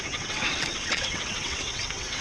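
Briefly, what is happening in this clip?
Dog panting quietly, mouth open and tongue out.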